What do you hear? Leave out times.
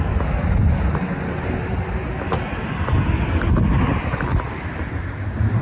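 Road traffic and wind on the microphone.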